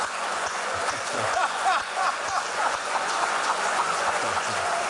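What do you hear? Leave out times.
Audience laughing and applauding: a dense patter of hand claps mixed with laughter.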